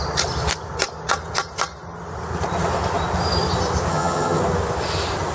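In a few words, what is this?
wedge tapping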